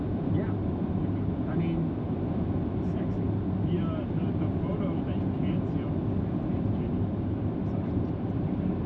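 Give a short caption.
Steady road and engine rumble inside a moving car's cabin, with faint, broken voices from a conversation playing in the background.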